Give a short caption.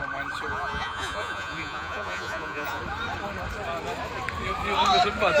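Emergency vehicle siren.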